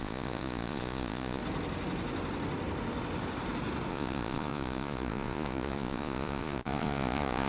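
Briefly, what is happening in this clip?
Steady low engine rumble with a faint hum, with no speech.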